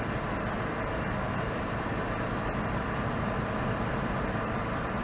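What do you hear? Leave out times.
Citroën 2CV's air-cooled flat-twin engine running as the car drives along, heard from inside the cabin with road noise.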